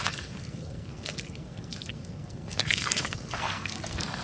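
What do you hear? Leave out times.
Hands squelching and sloshing through shallow mud and water, with many small irregular wet splashes and smacks.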